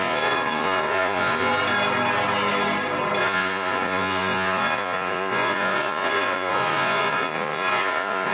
Aarau, Kirchplatz, Maienzug Schweiz - Maienzug Churchbells
After the Maienzug the bells of the church are tolling for a long time.
Aarau, Switzerland, 1 July 2016